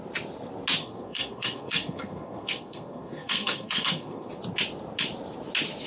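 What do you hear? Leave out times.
Chalk writing on a chalkboard, heard faintly: a quick, irregular string of short, sharp taps and scratches as each stroke is made.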